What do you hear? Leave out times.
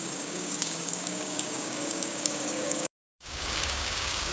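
Heavy rain falling, a steady hiss with scattered drop ticks.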